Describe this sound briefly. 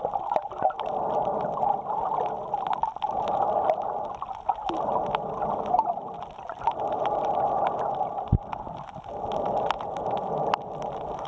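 A snorkeler breathing in and out through the snorkel, heard loudly by a camera mounted on that snorkel. The breaths come in a steady cycle.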